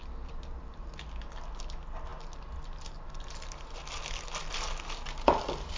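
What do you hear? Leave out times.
Clear plastic gloves crinkling as gloved hands handle beef short ribs soaked in marinade and lay them into a plastic container, with wet handling noise.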